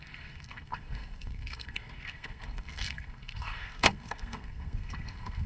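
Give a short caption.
Low rumble of wind and water around a small outrigger fishing boat.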